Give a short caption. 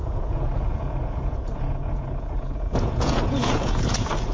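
Car road and engine rumble heard from inside the cabin by a dashcam, driving on a slushy highway.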